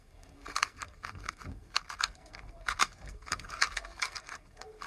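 Dayan Tengen 2x2 speedcube being turned fast during a timed solve: quick runs of light plastic clicks and clacks coming in clusters.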